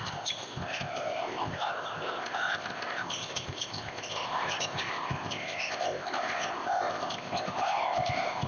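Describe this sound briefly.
A handball bouncing on an indoor court floor, with repeated short thuds, while shoes squeak on the court and players' voices carry over the arena crowd.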